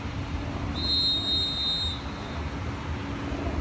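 A lifeguard's whistle gives one long, steady, high blast starting about a second in and lasting just over a second, a signal to get swimmers out of the water. A steady low hum runs underneath.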